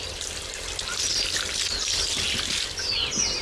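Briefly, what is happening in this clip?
Small birds chirping repeatedly in quick, high calls.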